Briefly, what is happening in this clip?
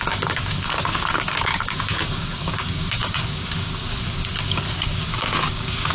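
A spatula clicking and scraping against a frying pan in irregular runs while kimchi is stir-fried in sesame oil, over a steady low hum.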